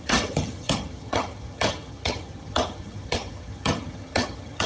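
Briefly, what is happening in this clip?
Light, sharp taps of a cat's front paws against a person's open hand in a pat-a-cake game. There are three taps.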